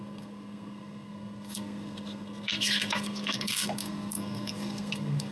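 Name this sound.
book pages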